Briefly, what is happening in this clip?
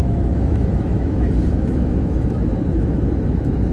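Steady rumble of an Airbus A321neo heard from inside the cabin: engine and airflow noise, loud and even with no distinct bumps or changes.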